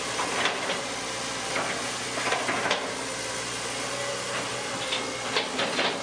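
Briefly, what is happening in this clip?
Cat long-reach hydraulic excavator working: its diesel engine runs steadily under hydraulic hiss, while the bucket and boom knock and clank repeatedly against the earth bank.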